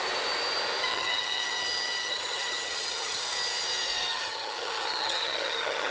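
Evolution S355MCS 14-inch metal-cutting chop saw running with its carbide-tipped thin-steel blade, making a miter cut through thin-wall round steel tubing about a millimetre thick. Its steady high whine starts falling about five seconds in as the blade winds down.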